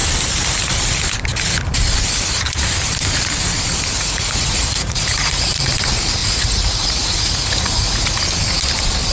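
Aerosol can of Rust-Oleum spray paint hissing as black paint is sprayed over rows of aluminium soda cans, in long bursts with a few brief breaks.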